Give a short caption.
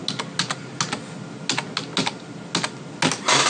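Typing on a computer keyboard.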